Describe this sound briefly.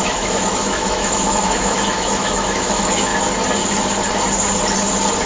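Aquarium tank water trickling and bubbling steadily from its filter or aerator, with a steady hum underneath.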